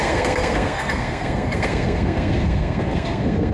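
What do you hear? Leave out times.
Railway level-crossing alarm ringing with a steady pitched tone over a low rumble.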